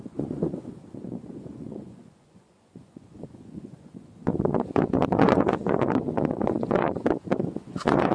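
Wind buffeting the camera microphone, gusty and fairly faint at first, then loud and crackly from about four seconds in as the camera is handled and moved.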